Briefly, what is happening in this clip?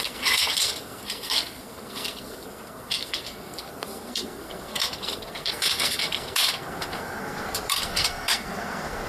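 Coleman folding fire pit being unfolded by hand: its metal frame and mesh panels clink and clank in many short, irregular knocks.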